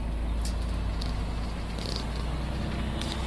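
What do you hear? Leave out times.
A heavy vehicle's engine rumbling, likely a bus, amid street traffic noise.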